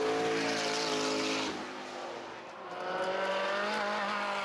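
Supercar engines running at high revs: one loud engine note that eases off about 2 s in, then a second that swells and climbs in pitch from about 3 s.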